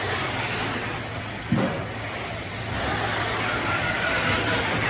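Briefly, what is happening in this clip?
Electric 1/8-scale RC truggies racing on a dirt track: their motors whine up and down over a steady hall noise and low hum.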